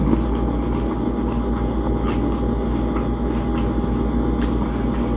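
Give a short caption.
Close-mouthed chewing of crispy breaded chicken wings, with scattered small crunches and wet mouth clicks over a steady background hum.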